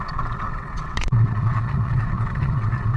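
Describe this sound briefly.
Riding noise picked up by a bike-mounted action camera: a steady rumble of mountain-bike tyres on rough asphalt with wind on the microphone.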